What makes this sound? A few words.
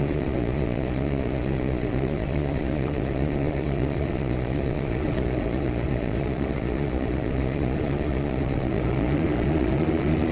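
excavator engine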